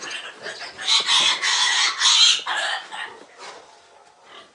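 Piglets squealing loudly as they are grabbed by hand to be taken from the sows for weaning. There are several squeals from about a second in for about two seconds, then only faint, scattered ones.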